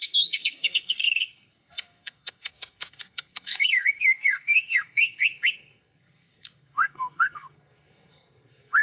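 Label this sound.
leafbird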